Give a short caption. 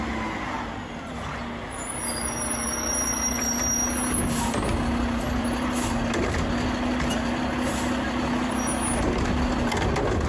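Mack LEU garbage truck with a McNeilus Contender body driving up the street.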